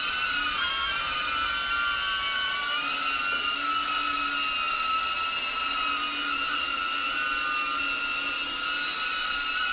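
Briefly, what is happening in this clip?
DJI Avata FPV drone's propellers whining steadily in flight, several close tones wavering up and down in pitch together as the motors change speed.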